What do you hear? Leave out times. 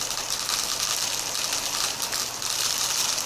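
Magnets running down a plastic tube past plastic resistor plates, a continuous fine rattling, crackling hiss.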